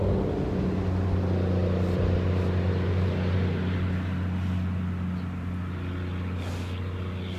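A steady low engine hum, as of a motor vehicle running, slowly fading near the end, with a couple of soft clicks about six and a half seconds in.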